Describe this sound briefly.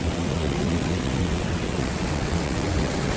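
Rough sea surf breaking and washing over shoreline rocks.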